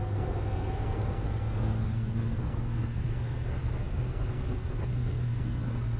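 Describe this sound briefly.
Motorcycle engine running at a steady low pitch while riding, the pitch rising and falling gently with the throttle, over a constant rush of wind and road noise.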